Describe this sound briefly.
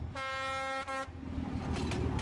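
Freight train of covered hopper cars and boxcars rolling past close by, its wheels rumbling and clicking rapidly and steadily over the rails.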